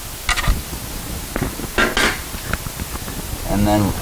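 A few sharp clicks and knocks of hard plastic being handled, the loudest two close together about two seconds in: a white plastic freezer cover piece and a screwdriver being handled.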